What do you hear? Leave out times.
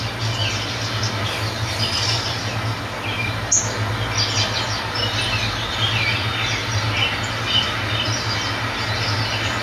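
Birds chirping from a backyard bird-feeder video, heard through a television's speakers: many short, high chirps, over a steady low hum.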